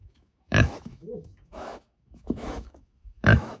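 A pig grunting in about five short bursts, the loudest about a second in and near the end.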